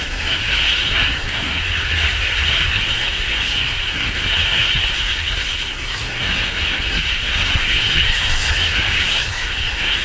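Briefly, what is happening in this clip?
Wind buffeting the action-camera microphone, with water rushing and hissing against a Tabou Manta windsurf board under sail.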